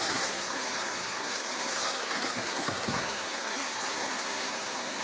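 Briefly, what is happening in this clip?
Creek rapids rushing and splashing around a kayak running through them, a loud steady rush, with wind rumbling on the microphone.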